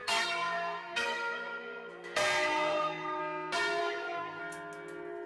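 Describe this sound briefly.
Five tuned church bells in E-flat, cast by Achille Mazzola of Valduggia in 1951, swinging and sounding a full peal from the electric control unit. Strikes land irregularly, overlapping in long ringing chords.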